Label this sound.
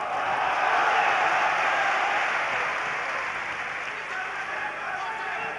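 crowd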